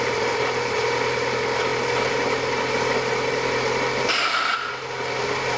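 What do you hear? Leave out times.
After a quiet start with faint handling noises.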